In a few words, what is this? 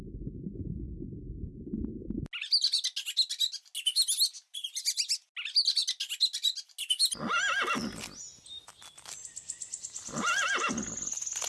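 horse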